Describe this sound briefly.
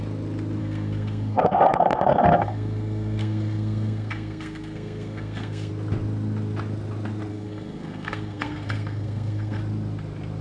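Plastic 5-gallon buckets being handled while a screw and nut are fitted by hand: scattered small clicks and knocks of plastic and hardware.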